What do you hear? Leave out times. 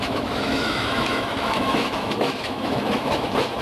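Sóller railway's electric narrow-gauge train running along the track, heard from the open end platform of a wooden carriage: a steady rumble and rattle with the wheels clicking over the rail joints.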